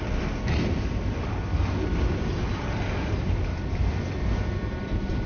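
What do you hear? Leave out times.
Freight train of boxcars and enclosed autorack cars rolling past at close range: a loud, steady rumble of steel wheels on the rails, with rapid short knocks throughout.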